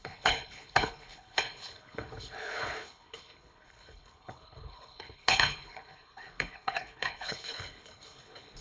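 A knife clacking and scraping against a plate as it cuts a crispy quesadilla into wedges: a scattered series of sharp clacks, the loudest about five and a half seconds in.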